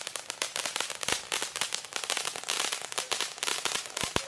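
Ground fountain firework spraying sparks: a steady hiss thick with rapid crackling pops.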